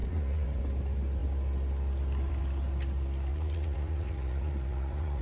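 A truck-mounted vacuum excavator runs steadily with a loud, deep drone while it sucks up soil and water from a post hole. A few sharp ticks come about halfway through.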